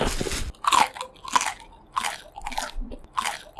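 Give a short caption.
Crisp biting and chewing of crunchy raw vegetables.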